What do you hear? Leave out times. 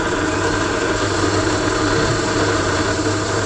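Pillar drill running with its bit cutting into a metal plate, drilling out rivet holes: a steady motor hum and whine with a hiss of cutting.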